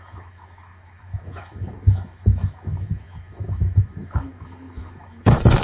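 Dog rubbing and rolling on towels right beside the webcam's microphone to dry herself after a bath: soft irregular thumps and cloth rustling over a low steady hum. Near the end, a sudden loud run of knocks and scraping as the webcam is bumped and shifted.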